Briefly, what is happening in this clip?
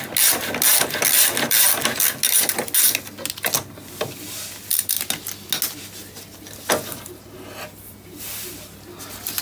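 Ratchet wrench clicking in quick runs as its handle is swung back and forth, undoing the bolts of a moped's rear footrest bracket.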